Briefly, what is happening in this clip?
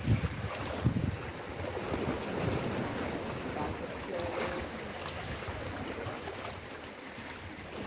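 Sea waves washing against shore rocks, with wind buffeting the microphone in gusts.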